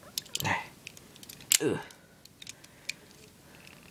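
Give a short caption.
Leatherman multitool being handled and opened.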